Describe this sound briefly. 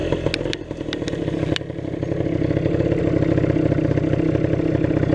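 Quad bike (ATV) engine starting: a short first burst.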